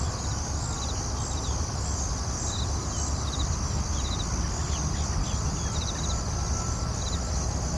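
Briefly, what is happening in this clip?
Insects chirping steadily in a high pitch.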